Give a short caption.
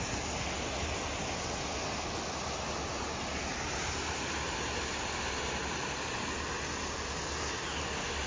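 Passenger boat's engine running with a steady low drone under the rushing of its churning wake, with wind on the microphone.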